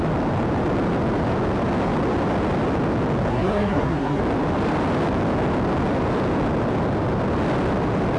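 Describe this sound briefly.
Loud, steady rush of wind and flight noise picked up by an action camera on a Multiplex EasyStar RC model plane in flight.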